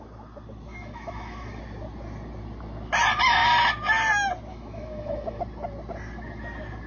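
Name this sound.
rooster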